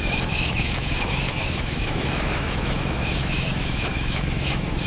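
Steady outdoor background: a continuous high-pitched insect drone over a low rumble.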